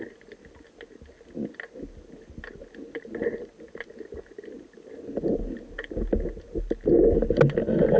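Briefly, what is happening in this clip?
Muffled underwater noise.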